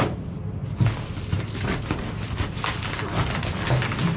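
Crinkling and rustling of packaging being handled: a yellow mailing envelope opened and items drawn out of it. There is one sharp click just after the start, and the crinkling then runs on steadily.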